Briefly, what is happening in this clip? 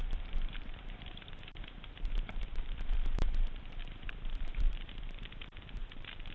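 Mountain bike riding fast down rough dirt singletrack: wind buffeting the camera's microphone as a low rumble, tyres rolling on dirt, and a constant stream of clicks and rattles from the bike over roots, with a few harder knocks.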